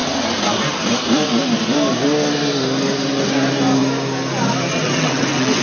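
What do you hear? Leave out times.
Minimoto engines running and revving, their pitch rising and falling, under people talking.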